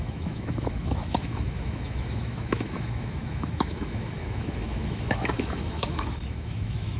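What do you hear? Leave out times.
Tennis racquets striking the ball back and forth in a rally on a grass court.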